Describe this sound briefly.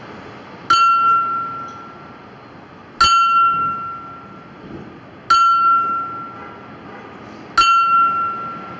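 A small bell hung in a wooden stand, struck with a small metal hammer in a slow ceremonial toll.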